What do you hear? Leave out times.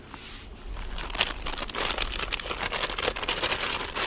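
Crinkling, rustling handling noise in two long spells, with a few sharp clicks in between, as gear is handled around a small aluminium alcohol stove.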